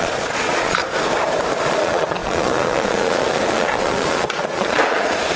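Skateboard wheels rolling on a concrete floor, with a sharp clack about half a second in and a louder clack about four and a half seconds in.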